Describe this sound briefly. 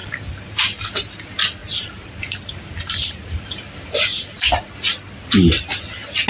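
A flat metal ladle turning chicken pieces in thick red masala in a large metal cooking pot: scattered short wet squelches and scrapes.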